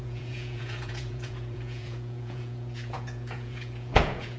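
Steady low electrical hum with a few faint ticks, and one sharp knock about four seconds in.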